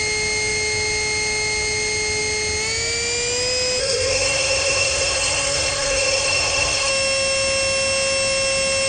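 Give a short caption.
A 64 mm electric ducted fan (GWS fan unit driven by a Cyclone Power CP400 brushless motor) whines steadily in flight, heard close up from the aircraft itself over a low rush of air noise.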